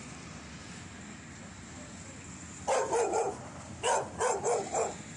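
White boxer dog barking: a few quick barks about two and a half seconds in, then another, longer run of rapid barks about a second later.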